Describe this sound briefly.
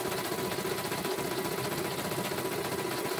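CNY portable computerized embroidery machine stitching a design: a rapid, steady needle-stroke chatter from the sewing head, with the hoop carriage moving the fabric beneath it.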